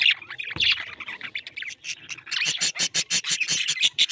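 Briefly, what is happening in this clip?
A flock of budgerigars chattering continuously, a dense mix of warbling chirps and squawks, with scattered sharp clicks among them.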